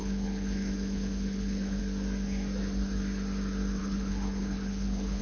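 A low, steady electrical hum with faint room noise, with no distinct sounds from the hook and yarn.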